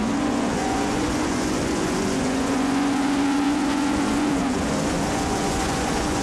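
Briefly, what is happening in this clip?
Honda S2000's four-cylinder engine heard from inside the cabin, pulling hard on a track lap.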